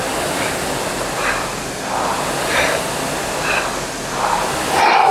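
Concept2 indoor rower's air-resistance flywheel whooshing under hard sprint strokes, with the rower's heavy breathing. A louder exhale comes about five seconds in.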